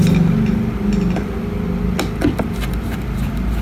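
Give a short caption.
Metal clinks of a screwdriver and screw as a scooter floor-panel screw is refitted.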